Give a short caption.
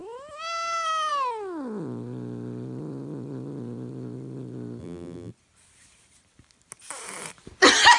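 Domestic cats calling.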